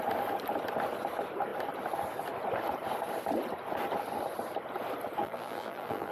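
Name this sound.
river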